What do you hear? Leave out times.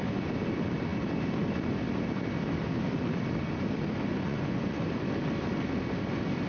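Outboard motor of a bass boat running steadily at speed, with wind rushing past and the hull running over the water; a few faint steady whining tones sit above the dense rumble.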